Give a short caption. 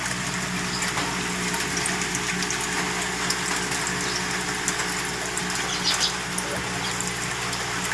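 Saltwater aquarium's water pump running steadily with a low hum, and water circulating and bubbling at the surface.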